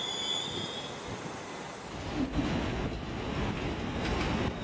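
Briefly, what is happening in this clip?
New York City subway train on the Brighton Line: heavy rumble with motor tones falling in pitch.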